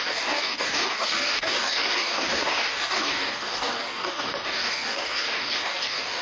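A house and porch rattling and creaking in the shaking of the magnitude 7.0 Anchorage earthquake, heard through a home security camera's microphone: a dense patter of small clicks and crackles over a hiss, slowly dying away as the shaking eases.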